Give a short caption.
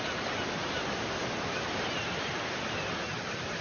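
Whitewater rapids of the White Nile rushing steadily, a constant dense noise of churning river water.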